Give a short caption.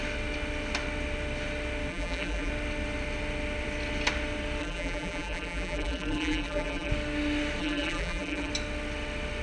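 Steady machinery hum made of several held tones over a low rumble.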